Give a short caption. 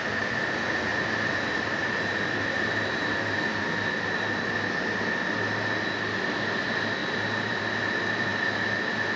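Extrusion lamination plant running: a steady, unchanging machinery noise with a constant high whine over a low hum.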